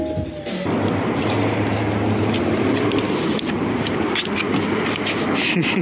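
Street traffic: a car driving past close by, a steady hum of engine and tyre noise. Near the end, a short burst of men's voices.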